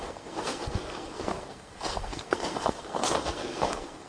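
Footsteps walking through fallen leaves on a woodland track, soft irregular crunches about every half second to a second.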